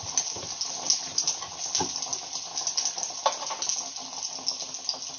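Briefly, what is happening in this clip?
Breaded green tomato slices frying in hot oil in a skillet: a steady sizzle with faint crackling, and a few light clicks of metal tongs against the pan.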